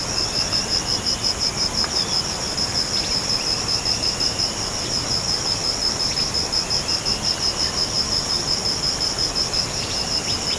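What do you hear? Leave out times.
A rainforest insect chorus: a high, steady trill pulsing rapidly throughout.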